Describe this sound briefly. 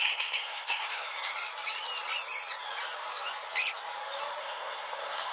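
A knife scraping the scales off a fish on a concrete slab: quick, scratchy strokes in irregular runs, with short pauses between them.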